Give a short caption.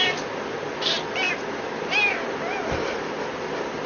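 A cat meowing repeatedly: about eight short, high-pitched meows at irregular intervals.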